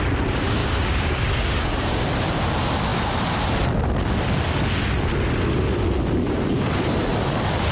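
Steady rush of wind on the microphone of a flexwing microlight in flight, mixed with its engine noise. The hiss dips briefly twice.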